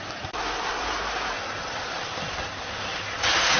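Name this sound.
frying pan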